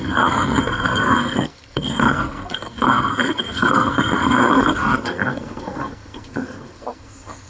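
Stone mortar and pestle grinding and stirring a wet herb paste of basil, parsley, olive oil and lemon juice: stone scraping and wet squelching in runs, with a short break near two seconds. It stops about five seconds in, leaving only a few faint clicks.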